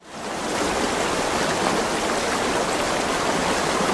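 Water of a rocky creek running over a small cascade: a steady rush that fades in within the first half-second.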